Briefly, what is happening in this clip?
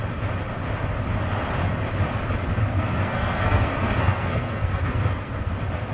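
1999 Kawasaki ZX-9R's inline-four engine running at a steady cruising pace, with wind and road noise on an action camera's microphone. The sound holds steady with no clear revving or gear change.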